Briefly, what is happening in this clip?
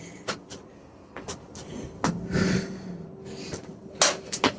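Plastic jump rope slapping a wooden porch deck as feet land, a string of sharp, irregularly spaced knocks.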